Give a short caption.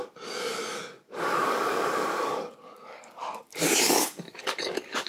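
Close-up eating sounds of spicy ramen.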